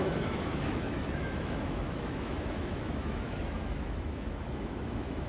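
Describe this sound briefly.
Rushing water of a cruise ship's churning wake and wind over the open deck, with wind buffeting the microphone.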